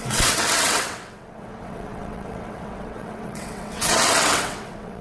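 MIG welder laying two tack welds: two short bursts of arc noise, each under a second long, about four seconds apart.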